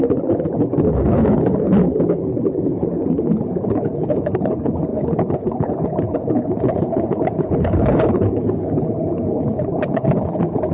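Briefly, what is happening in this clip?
Underwater recording: a steady engine drone carried through the water.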